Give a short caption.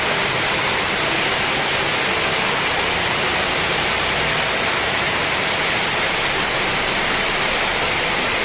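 Heavy rain falling steadily on coconut palms and broadleaf trees, an even hiss with no let-up.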